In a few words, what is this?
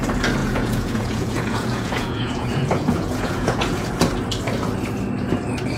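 mixing bowl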